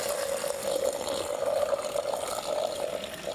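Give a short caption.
Salt poured in a steady stream into a stone mortar.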